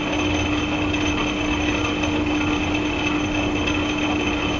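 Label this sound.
lathe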